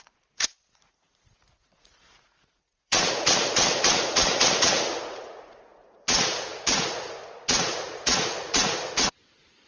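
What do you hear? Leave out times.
Rapid gunfire in two strings.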